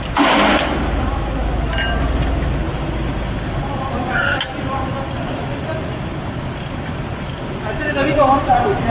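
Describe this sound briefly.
Scattered clicks and knocks of hand tools on metal as a power steering pump is being worked loose from an engine.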